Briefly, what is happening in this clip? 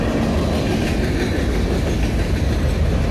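Freight train cars rolling past: a steady low rumble of steel wheels on rail with repeated clacks over the rail joints.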